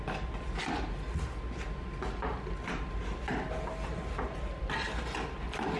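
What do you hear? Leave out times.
A cardboard shipping box being opened and handled by hand.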